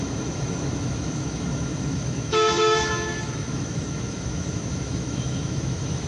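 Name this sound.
car horn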